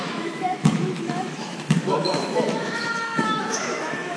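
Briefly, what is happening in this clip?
A basketball bouncing on an indoor court floor: several separate thuds, with players' and spectators' voices echoing in a large sports hall.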